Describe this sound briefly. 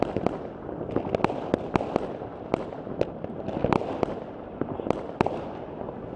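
Many fireworks going off at once: a dense run of sharp bangs over a steady din of more distant bursts.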